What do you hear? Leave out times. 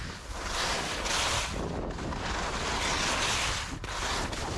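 Skis hissing and scraping over firm snow during a descent, swelling and fading with each turn, under heavy wind buffeting on the camera microphone.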